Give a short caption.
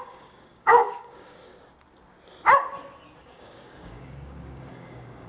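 Dogs barking repeatedly in short, sharp barks, coming in runs of several with brief pauses.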